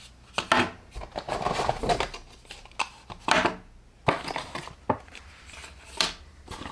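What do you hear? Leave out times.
Paper shopping bags and clear plastic wrapping crinkling and rustling as boxed cosmetics are handled and unpacked, with now and then a light knock as a box is set down on the table.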